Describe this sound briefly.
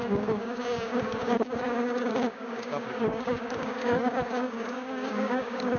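Honeybees buzzing over a comb frame lifted out of an opened hive of a strong colony: a steady, even hum, with a few sharp clicks and knocks along the way.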